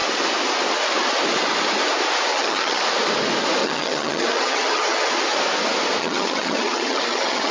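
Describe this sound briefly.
Ocean surf.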